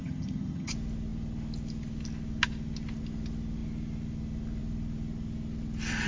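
A person eating noodles in a small space: a couple of faint sharp clicks over a steady low electrical hum. Near the end comes a short vocal 'mm' of reaction to the food.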